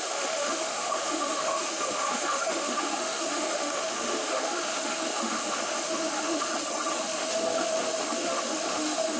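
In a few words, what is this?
running water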